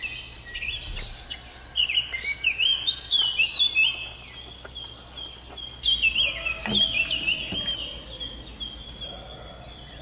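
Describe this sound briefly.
Small birds chirping and singing: many short, quick calls, some rising and some falling.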